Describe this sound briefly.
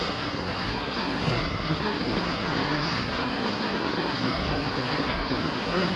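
Steady rush of storm-swollen river water flowing through a cave.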